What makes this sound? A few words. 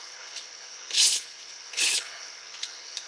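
bamboo poles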